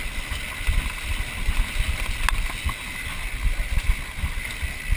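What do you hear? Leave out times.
Mountain bike riding fast down a rough dirt singletrack: steady tyre rumble and wind on the microphone, broken by sharp clacks and rattles of the bike over bumps.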